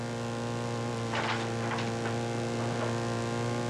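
Steady electrical mains hum with a stack of buzzing overtones on the soundtrack. A few short, soft clicks or scuffs come between about one and three seconds in.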